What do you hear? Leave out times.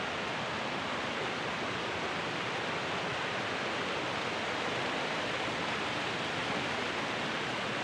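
Steady rush of water from a small waterfall and the cascades of a rocky stream.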